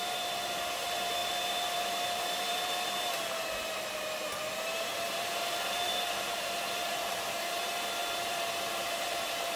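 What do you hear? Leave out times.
Small electric hand mixer running steadily with a whine, its beaters whipping matcha, sugar and hot water into foam in a glass.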